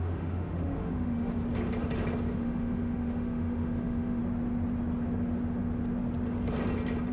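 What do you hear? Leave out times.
Go-Ahead London single-deck bus SE214 running.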